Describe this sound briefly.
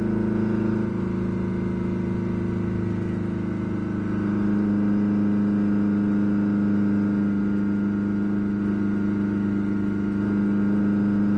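Vehicle engine running under way, holding steady pitches that step down and up several times as the engine speed changes.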